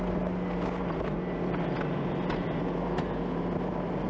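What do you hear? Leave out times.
Bobcat loader's engine running steadily, a continuous even drone with a low rumble underneath.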